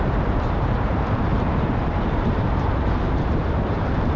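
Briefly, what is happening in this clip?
Steady noise of a car being driven, mostly a low rumble with no changes in pace.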